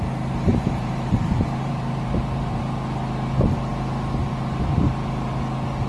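A steady low mechanical hum, with a few brief soft knocks and bumps scattered through it.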